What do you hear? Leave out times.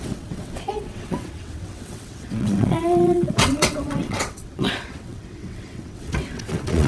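Cotton bed sheets and a pillowcase being shaken out and handled: irregular rustles and flaps.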